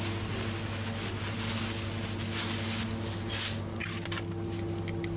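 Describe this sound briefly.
Steady low machine hum of supermarket refrigerated display cases and ventilation.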